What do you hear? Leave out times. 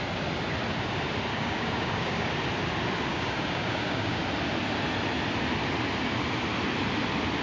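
A wide waterfall in full flow, white water cascading over a broad rocky step: a steady, loud rush of water.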